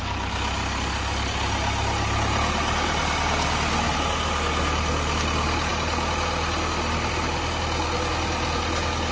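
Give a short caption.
JCB 3DX backhoe loader's diesel engine running with a steady low drone.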